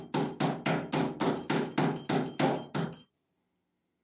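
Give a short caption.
Hammer blows overhead at the wooden floor joists.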